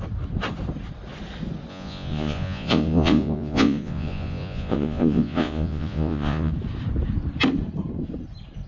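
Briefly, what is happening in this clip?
Hammer blows driving spikes through landscape edging blocks into soil.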